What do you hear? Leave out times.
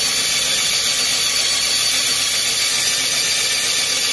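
Cordless drill whining as a twist bit cuts through a deadbolt's metal housing to reach its mounting screws. It runs in bursts.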